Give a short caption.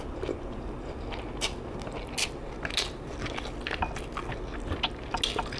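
Close-up eating sounds of a person chewing fish head and rice: wet chewing with many sharp mouth clicks and smacks, and a few louder snaps.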